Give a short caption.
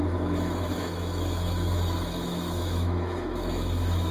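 Central Machinery wood lathe running steadily while a bowl gouge cuts the inside of a spinning segmented aspen blank, a constant low hum under a rushing cutting noise.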